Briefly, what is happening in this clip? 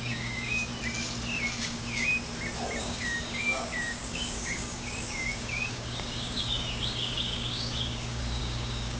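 Many small birds chirping, short overlapping calls running on without a break, over a steady low hum.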